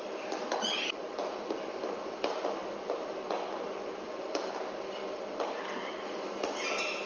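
Volleyball being struck by hands, with sharp hits about once a second and short high-pitched sounds between them, all sped up as in fast-forward playback.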